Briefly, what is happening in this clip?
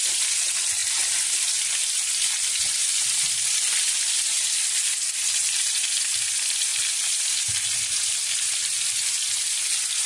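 Pieces of moray eel and small fish frying in hot oil in a pan, a steady sizzling hiss, with occasional low knocks.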